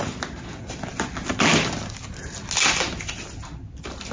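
Protective wrapping being peeled and torn off a handbag's metal chain strap: soft rustling with two loud crinkling tears, about one and a half and two and a half seconds in.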